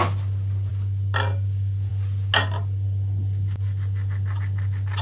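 A small kitchen knife and mandarin peel clinking lightly on a glass plate: three short clinks about a second apart, the third the loudest, over a steady low hum.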